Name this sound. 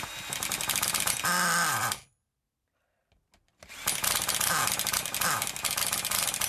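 nitro engine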